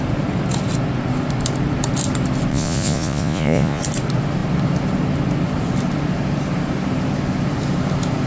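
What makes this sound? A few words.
scissors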